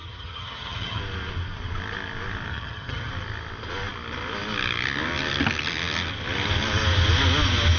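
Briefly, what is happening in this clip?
2007 Suzuki RM250 single-cylinder two-stroke motocross engine ridden hard on a dirt track, revving up and dropping off again and again through the gears, with brief cuts where the throttle is shut.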